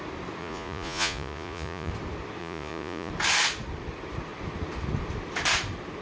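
Cordless drill-driver run in three short bursts on the bicycle's handlebar fittings, the middle one the longest and loudest at about a third of a second, over a steady background hum.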